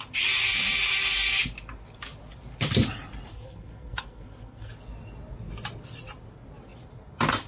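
Electric precision screwdriver whirring for about a second as it backs a screw out of a laptop hard drive's mounting bracket. A sharp knock follows about three seconds in, and light clicks near the end as the drive and bracket are handled.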